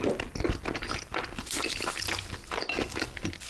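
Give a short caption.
Close-miked chewing of tteokbokki, chewy rice cakes in thick spicy sauce, with a steady run of small wet clicks and mouth sounds.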